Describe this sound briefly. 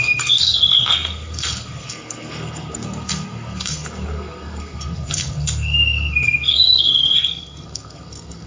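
Handling noise from a camcorder and its parts being worked by hand: irregular plastic clicks and taps.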